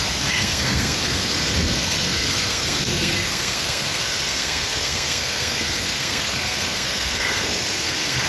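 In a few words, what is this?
rain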